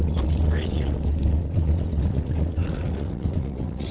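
1958 Chevrolet Delray's engine running and the car rolling along, heard from inside the cabin as a steady low rumble.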